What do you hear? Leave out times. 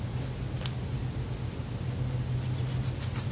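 Small songbirds calling.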